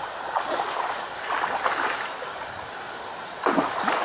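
Water splashing in brief bursts: a sharp splash about half a second in, looser splashing in the middle, and two louder splashes near the end.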